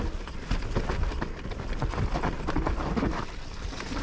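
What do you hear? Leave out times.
Mountain e-bike riding down a muddy forest singletrack: tyres rolling over roots and dirt, with the bike rattling and knocking over the bumps in a dense, irregular run of clicks, over a constant deep wind rumble on the helmet-mounted microphone.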